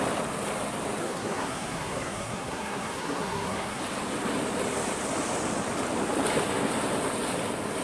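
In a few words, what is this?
ocean waves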